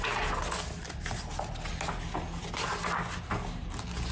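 Paper and cardboard album contents being handled: soft, scattered rustles and light taps.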